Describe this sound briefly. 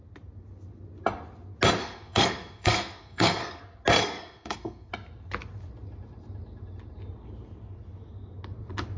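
A metal rivet-setting tool struck again and again with a maul, setting copper rivets through the leather of a hammer loop.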